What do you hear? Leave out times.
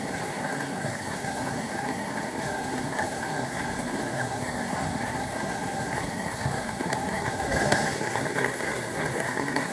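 Bachmann OO gauge Class 4575 Prairie tank model's motor and gear drive whirring steadily as the locomotive runs on rolling-road rollers.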